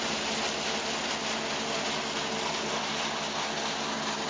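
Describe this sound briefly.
Steady mechanical hum of the lake freighter ALGORAIL's engines and machinery, close beside the hull, with several steady tones running through it.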